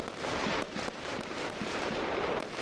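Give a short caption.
Aerial firework display.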